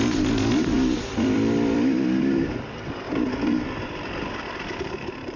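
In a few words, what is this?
dirt bike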